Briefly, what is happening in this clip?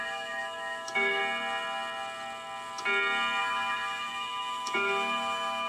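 Seth Thomas "Brookfield" banjo wall clock striking the hour on its gong rods.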